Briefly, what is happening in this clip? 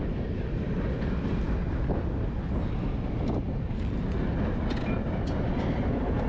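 Freight train rolling past, a steady loud rumble with the clatter of the wagons.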